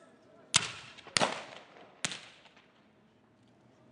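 Three black-powder rifle shots fired as blanks by Civil War reenactors, coming about half a second in, just after, and near the middle, each followed by a short echo.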